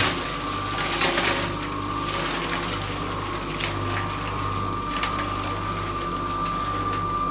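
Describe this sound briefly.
Electric cement mixer running, its drum turning and churning a ballast-and-cement mix with a steady motor hum over a continuous gritty rattle and slosh.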